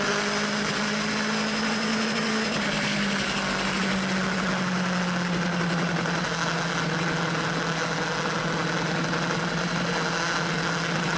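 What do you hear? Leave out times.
Sport motorcycle engine running hard at high revs under heavy wind rush on the bike-mounted microphone. The pitch sags slowly through a long leaned-over corner.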